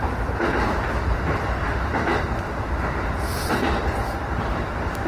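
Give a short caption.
Electric commuter train running on rails, heard from inside the front car: a steady rumble of wheels and running gear, with sharp clicks over rail joints now and then.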